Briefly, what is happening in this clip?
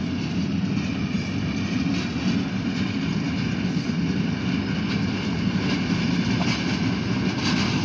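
Diesel switcher locomotive and freight cars rolling slowly past.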